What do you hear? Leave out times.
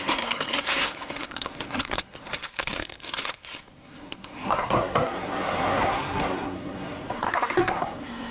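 Plastic bag crinkling and rustling as it is handled.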